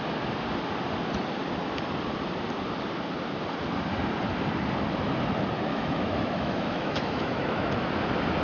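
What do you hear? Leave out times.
Ocean surf washing in, a steady rush of small waves at the water's edge.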